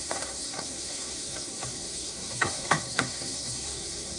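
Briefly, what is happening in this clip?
Kitchen knife cutting through milk-soaked güllaç in a round metal tray, the blade ticking and scraping against the tray bottom in scattered, irregular clicks.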